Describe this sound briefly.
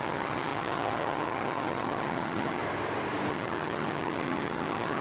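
Heavy demolition excavators' diesel engines running under load with hydraulic work, a steady pitched hum throughout.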